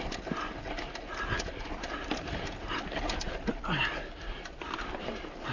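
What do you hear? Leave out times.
Mountain bike rattling and clattering over a rough, sandy forest trail.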